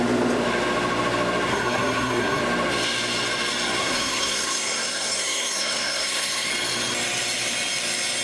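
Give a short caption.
Delta band saw running and cutting a circle out of a scrap MDF board, a steady machine sound.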